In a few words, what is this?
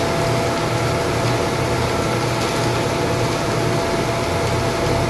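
machinery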